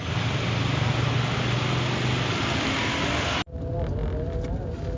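Road traffic noise, a steady hiss with a low rumble, which cuts off abruptly about three and a half seconds in. It gives way to a quieter sound of a vehicle running along a road, with a faint wavering tone.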